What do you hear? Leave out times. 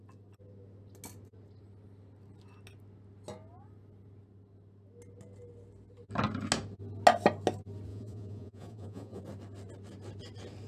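Metal spoon and glass bowl clinking and tapping against a stainless-steel mesh sieve while grated onion is pressed and drained.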